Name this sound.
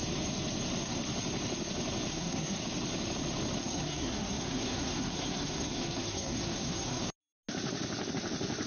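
helicopter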